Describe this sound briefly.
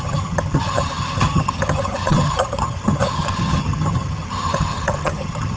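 A firefighter's SCBA mask and regulator hissing with quick, rhythmic breaths, under irregular knocks, scrapes and clicks of gear bumping the helmet camera.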